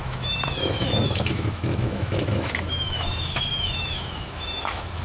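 A bird chirping: short, falling, high chirps in quick runs of two or three, repeated several times, over a low steady hum and a few faint clicks.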